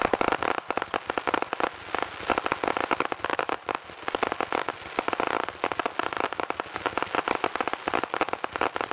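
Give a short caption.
Many consumer (Class C, 1.4G) fireworks firing together in a dense, continuous barrage of rapid pops, thumps and crackles. It starts abruptly and keeps up without a pause.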